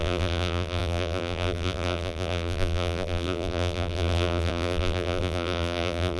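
Hailstones pelting a Jeep Wrangler's hood, roof and windshield in a dense, rapid clatter of ticks, heard from inside the cabin. The Jeep's engine runs low underneath as it crawls along.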